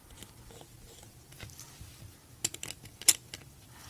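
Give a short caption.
Small metallic clicks and scrapes of a watchmaker's steel screwdriver backing out the barrel bridge screws of a pocket watch movement. A few scattered sharp ticks.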